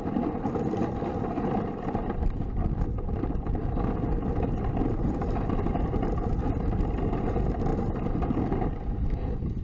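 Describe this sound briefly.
Steady scraping rumble of a towed sled sliding over snow-covered ice, heard from the sled itself.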